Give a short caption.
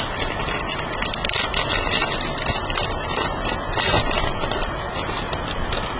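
Baseball card packs and cards being handled: foil pack wrappers crinkling and tearing, with a string of small irregular clicks and rustles as the cards are gripped and slid.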